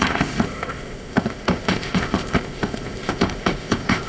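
Quick run of small sharp metal clicks, about four a second, starting about one and a half seconds in: needle-nose pliers working a stuck power piston up out of its bore in a Rochester B carburetor's air horn. A faint steady hum runs underneath.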